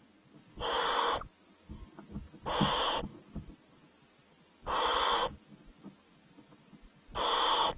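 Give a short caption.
Barn owl chicks giving their hissing begging calls.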